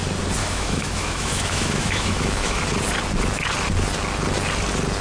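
Domestic cat purring close to the microphone, a low steady rumble, with a few faint ticks over it.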